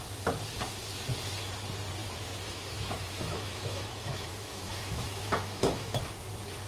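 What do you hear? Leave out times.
Chopped shallots and garlic sizzling in oil in a nonstick pan, with a steady hiss, while a utensil repeatedly clacks and scrapes against the pan as they are stirred.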